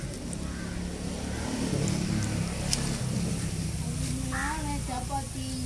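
A steady low outdoor rumble, with a person's voice speaking briefly in the last second or so.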